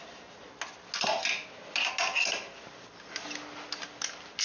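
A few sharp clicks and light metallic clatter in short bursts, about a second apart, as the spark plug boot is pulled off a small generator engine and tools are handled.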